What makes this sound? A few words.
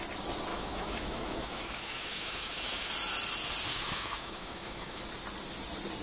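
workshop machine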